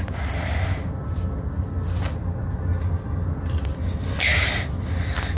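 Steady low rumble of background noise, with a few faint brief rustles about two, four and a half and five and a half seconds in.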